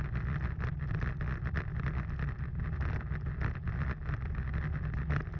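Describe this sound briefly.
Steady wind buffeting on the microphone of a moving action camera: a loud low rumble with a rushing hiss above it, along with road noise from travelling over asphalt.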